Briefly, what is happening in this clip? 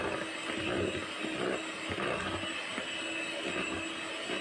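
Hand-held electric mixer running at low speed, its beaters creaming butter and sugar in a plastic bowl: a steady motor hum with irregular scraping and clatter of the beaters.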